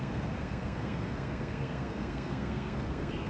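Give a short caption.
Steady low rumble with short, high bird chirps scattered through it.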